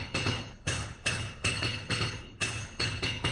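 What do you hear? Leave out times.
Smith's hand hammer striking a red-hot steel bar on an anvil while forging a sword blade.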